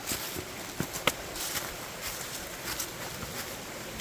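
A hiker's footsteps on dry leaf litter and creek rock: a few irregular crunches and clicks over a steady background hiss.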